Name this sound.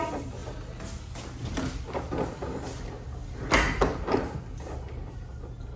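door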